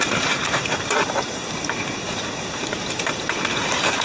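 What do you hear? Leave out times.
Metal knife blade scraping and clicking against a stainless steel camp pot as dry-baked biscuits are pried loose and lifted out.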